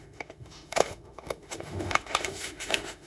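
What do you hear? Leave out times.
Paper hot-chocolate packet crinkling in the hands as it is handled and torn open, a scatter of sharp crackles and clicks.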